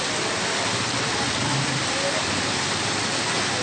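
Heavy rain falling steadily on a street and its stalls, an even hiss, with a momentary break near the end.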